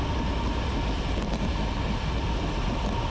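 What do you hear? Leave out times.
Steady wind rush and rolling road noise picked up while riding a road bike, heavy at the low end, with a faint high steady tone over it.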